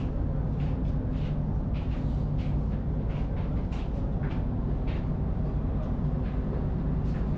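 The ferry's engines running with a steady low drone, overlaid by footsteps about twice a second as someone walks along the steel deck.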